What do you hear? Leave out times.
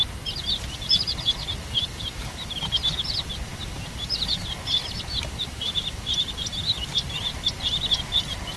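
King quail chicks peeping faintly and without pause, many short high peeps in quick succession.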